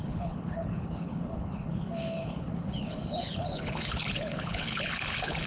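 A cast net thrown into shallow estuary water. Wading water sloshes faintly, then about three and a half seconds in comes a spreading hiss of splash and trickle as the net lands on the surface.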